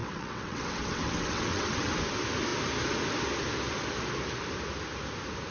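Wind gusting through trees, with leaves rustling. A gust builds about half a second in and eases slightly near the end.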